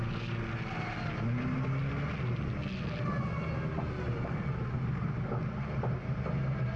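GAZ Volga rally car engine running as the car drives along a dirt track, its note rising and falling with the throttle.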